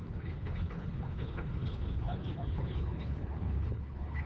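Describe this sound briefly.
Wind buffeting an outdoor microphone.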